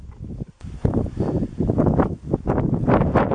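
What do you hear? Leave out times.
Wind gusting over the camera microphone on an exposed mountain ridge, an uneven low rumble that swells and fades.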